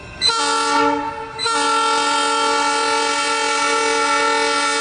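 Diesel locomotive's multi-note air horn sounding for a road grade crossing: a blast starting about half a second in, a brief dip about a second later, then one long held blast.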